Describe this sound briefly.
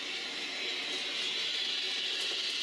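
Märklin model train running on the layout's track: a steady whirring rolling hiss with a low hum underneath.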